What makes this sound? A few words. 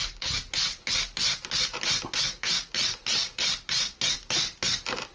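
wire brush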